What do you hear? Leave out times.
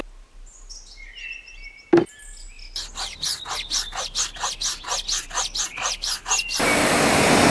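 Pressure washer jet spraying water onto a car wheel and bodywork, a steady hiss that cuts off suddenly.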